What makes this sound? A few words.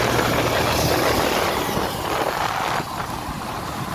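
motorcycle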